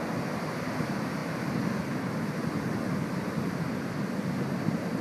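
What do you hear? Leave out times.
Pacific Ocean surf breaking and washing up over a sandy beach, a steady, unbroken wash of water noise.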